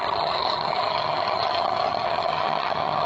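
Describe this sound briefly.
Model Class 37 diesel locomotive's DCC sound decoder playing its English Electric engine sound through the model's small onboard speaker, running steadily as the train passes.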